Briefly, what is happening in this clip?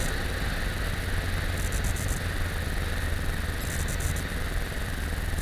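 Yamaha XJ6 Diversion's 600 cc inline-four engine running at steady cruising speed, mixed with wind and road noise, heard from a camera mounted on the motorcycle.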